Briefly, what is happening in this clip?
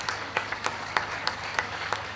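Spectators clapping steadily. Many separate hand claps stand out sharply over a thinner haze of applause, with a steady low hum underneath.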